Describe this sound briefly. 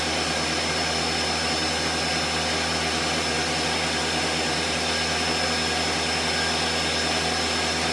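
Countertop blender switching on and running steadily with a high whine, grinding garlic, habanero and liquid ingredients into a smooth jerk sauce.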